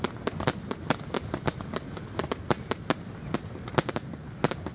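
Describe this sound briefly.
Aerial fireworks display.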